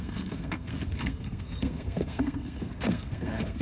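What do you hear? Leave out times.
Cardboard shipping box being opened and handled, its flaps rustling and knocking in scattered short knocks.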